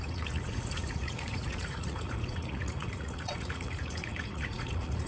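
Pumpkin sewai (vermicelli pudding) simmering in a square skillet: faint bubbling with many small pops, and one sharper click about three and a half seconds in.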